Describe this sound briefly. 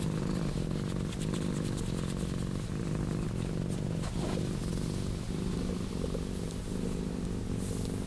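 A blue and cream tortoiseshell cat purring loudly and steadily while being stroked, a sign of contentment.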